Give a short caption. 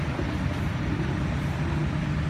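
Steady low engine rumble of a motor vehicle on the street, with road-traffic noise.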